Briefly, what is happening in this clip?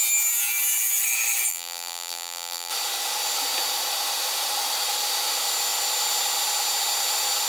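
DeWalt radial arm saw running with a steady high whine, its blade cutting half-inch Baltic birch plywood at a 30-degree angle, with a louder rasp each time the teeth bite into the wood. The saw runs down and stops after the first cut, leaving a few light knocks.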